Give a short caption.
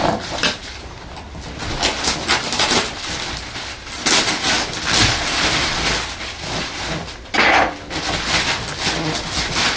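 Thin plastic wrapping around a freshly unrolled compressed mattress crinkling and rustling as it is handled.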